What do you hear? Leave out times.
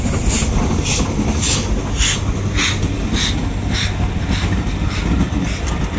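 Steam locomotive working hard.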